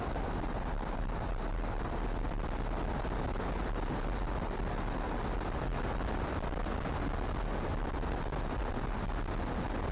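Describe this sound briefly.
Loud, steady wind rushing over the microphone of a camera on a hang glider in flight, a constant deep buffeting rumble with no engine tone.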